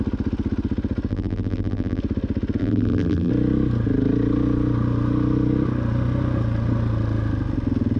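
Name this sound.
dirt bike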